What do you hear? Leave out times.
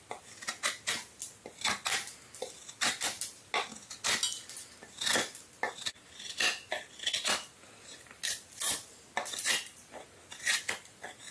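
Bark River Bushcrafter knife whittling beech wood.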